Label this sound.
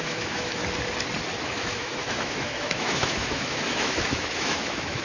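rain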